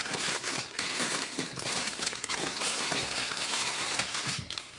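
Plastic packaging crinkling and rustling as it is handled and pulled open, a dense crackle throughout that eases near the end.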